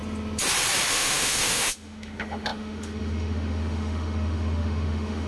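Mazak CNC lathe humming steadily at rest, with a loud hiss lasting just over a second near the start, followed by a few light clicks.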